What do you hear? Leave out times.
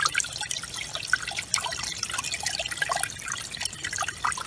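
Small rock waterfall trickling and dripping into a shallow backyard bird pond.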